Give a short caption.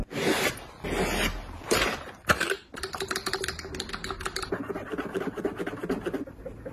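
Handling sounds of gloved hands working with a sneaker and a cardboard shipping box: repeated taps, clicks and scrapes.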